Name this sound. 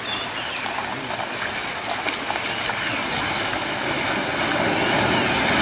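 vehicle engine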